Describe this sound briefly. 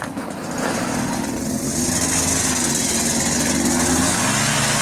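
Paramotor trike's engine and propeller running at low power, slowly picking up.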